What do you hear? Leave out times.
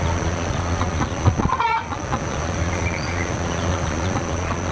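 Chickens clucking amid many short bird chirps, over a low murmur and a steady high tone.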